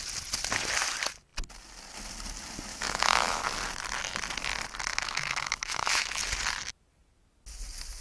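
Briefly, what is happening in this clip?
Paper crackling and rubbing: a run of sharp crackles and clicks.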